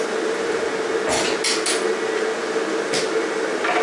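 Kitchenware clinking and knocking as it is handled on a kitchen worktop: about five short sharp knocks, the loudest a little over a second in. A steady low hum runs underneath.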